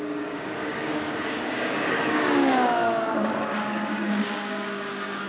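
Race car passing at speed on a wet track: its engine note glides down in pitch as it goes by, loudest about halfway through, over a hiss of tyre spray. A steady lower engine hum continues underneath.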